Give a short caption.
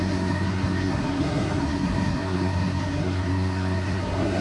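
John Deere 3025e compact tractor's three-cylinder diesel engine running steadily at an even pitch under load, driving an 8-foot Del Morino rear finish mower through tall grass.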